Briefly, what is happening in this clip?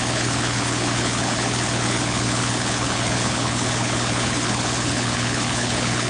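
UL Power UL520iS air-cooled six-cylinder aircraft engine and propeller running steadily at about 2,400 rpm during a ground run-up, heard from the cockpit.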